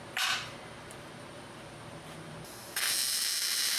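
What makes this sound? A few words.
TIG welding arc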